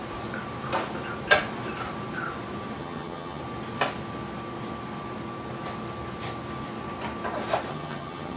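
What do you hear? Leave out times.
Light scattered clicks and taps of a steel rule and pencil being handled against a guitar's wooden rims as positions are marked, over a steady faint hum.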